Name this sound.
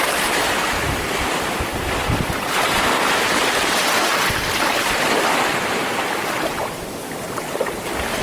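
ocean waves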